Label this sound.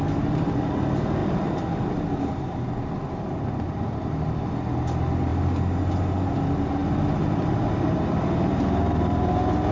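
bus engine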